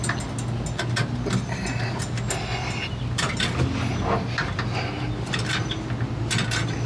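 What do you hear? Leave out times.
Scattered irregular clicks and light taps of hands working a rubber fuel hose and its metal hose clamps onto a fitting, over a steady low hum.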